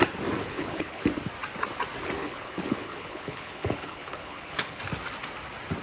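Cardboard box being unpacked by hand: flaps pulled open and the foam-packed contents shifted, giving scattered rustles, scrapes and light knocks.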